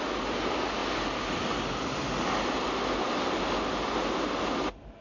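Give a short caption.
Hot-water pressure washer at 3000 PSI spraying a golf cart tyre, a loud steady hiss of the water jet hitting rubber and concrete.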